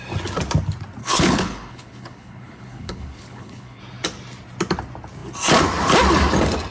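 Impact wrench hammering on a brake caliper pin bolt in two bursts, a short one about a second in and a longer one of about a second near the end, breaking loose the very tight 14 mm bolts while a 15 mm wrench holds the caliper pin. A few light metal clinks from the wrench come between the bursts.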